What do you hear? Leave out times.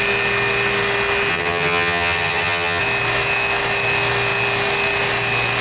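Ultrasonic probe's heterodyned output from an earthing stud: a steady electrical hum made of several constant tones over a hiss, with a faint slow pulsing underneath.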